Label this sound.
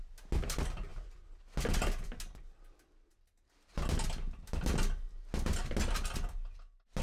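heavy bag punches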